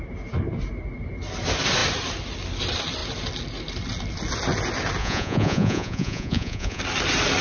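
Thin plastic shopping bag rustling and crinkling as it is handled, with soft movement noises, louder near the end.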